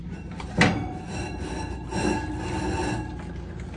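Oven door pulled open with one sharp metallic clunk about a second in. About two seconds in comes roughly a second of metallic scraping with a ringing tone inside the oven.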